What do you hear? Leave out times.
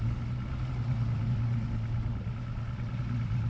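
Mercury Optimax two-stroke outboard motor running under way, with wind and water rushing past.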